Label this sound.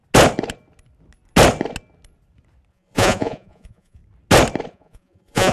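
rifle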